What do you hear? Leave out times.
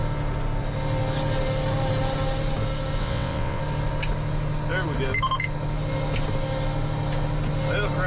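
Case IH tractor engine running steadily under way across a field, heard from inside the cab, with a steady whine over the low drone.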